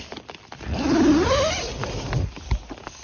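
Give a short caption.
Scattered raindrops tapping on a nylon tent fly.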